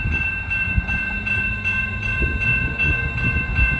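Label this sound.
crossing bell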